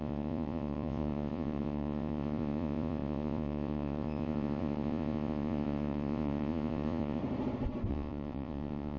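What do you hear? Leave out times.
CO2 laser cutter running as it cuts a sheet of MDF.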